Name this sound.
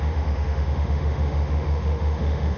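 bulldozer engine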